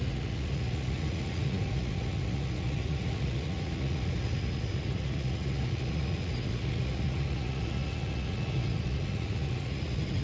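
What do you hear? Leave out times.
Helicopter engine and rotor running steadily in flight, heard from inside the cabin: a constant low drone with a few steady higher-pitched whines above it.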